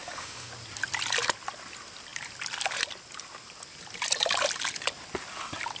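Water sloshing and splashing in a tub as a hand stirs and squeezes pounded tuba root and garlic through it, with water trickling off the wet root fibres as they are lifted out. The splashes come in irregular bursts about every second. This is the mixing of a homemade organic pesticide solution of tuba root, garlic and salt in water.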